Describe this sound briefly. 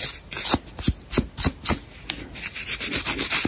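Green Scotch-Brite pad scrubbing a thin film of rust off gun steel in quick, repeated back-and-forth strokes: carding off the loose rust crystals between coats of rust bluing.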